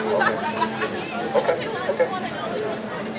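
Crowd chatter: several people talking over one another, no single voice clear enough to follow.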